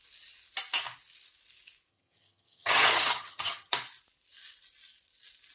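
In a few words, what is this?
candy pouring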